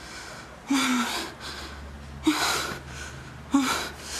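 A person's short, breathy gasps, four in a row, coming about every second or so.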